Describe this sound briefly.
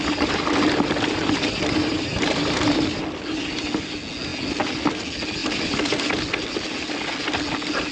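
Yeti SB150 mountain bike riding down a dry dirt trail: tyres rolling over dirt and rocks, with the bike clattering over the bumps in a run of quick knocks and rattles, over a steady rushing noise and a steady hum.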